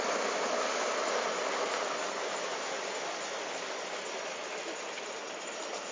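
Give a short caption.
Gauge 1 live-steam model of a Chesapeake & Ohio articulated steam locomotive running along the track, a steady hiss of steam with wheel clatter on the rails.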